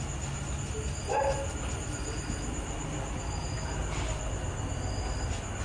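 Steady high-pitched chirring of night insects over a low background hum, with one short call about a second in.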